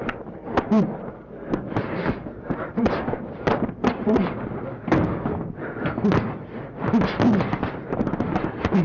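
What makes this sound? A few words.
knocking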